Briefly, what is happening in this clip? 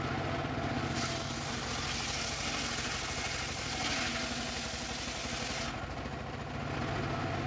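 Engine-driven homemade circular saw bench running steadily, its blade ripping weru wood boards lengthwise. The engine drone stays constant, while a higher cutting hiss comes and goes as boards pass through the blade, with short spells of the blade spinning free between passes.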